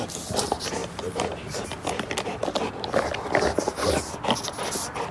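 A Rottweiler chewing and gnawing a plastic dental chew toy: many short, irregular clicks of teeth on the toy.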